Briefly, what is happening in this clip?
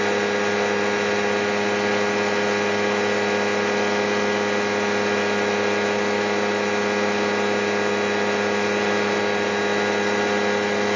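Rans Coyote ultralight's engine and propeller droning steadily, heard from inside the cabin with rushing air noise.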